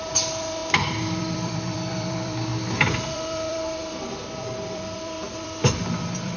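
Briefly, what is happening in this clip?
Evaporator tube bending machine running its bending cycle.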